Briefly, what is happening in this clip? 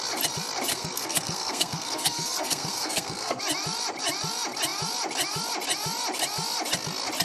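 Electric starter cranking a two-cylinder Mitsubishi diesel tractor engine.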